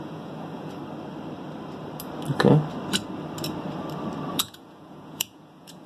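Precision optical fiber cleaver being worked by hand to cleave a fiber: a short scrape about two and a half seconds in, then a series of sharp metal clicks as the clamp lid is closed and the blade snaps across, the loudest click a little before midway.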